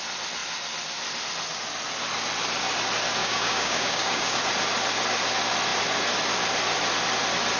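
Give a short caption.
Coin-operated rice milling machine running with a steady mechanical noise as rice drains from the intake hopper into the mill.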